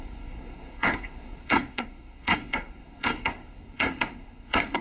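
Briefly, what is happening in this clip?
Claw hammer driving a nail into a wooden plank.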